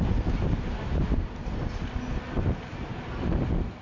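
Wind buffeting the microphone in uneven low gusts, loudest about a second in and again near the end, over the distant running of two-stroke racing kart engines.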